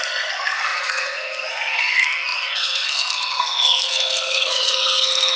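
Model train running on track: a rattle of wheels on the rails with a motor whine that rises and falls in pitch.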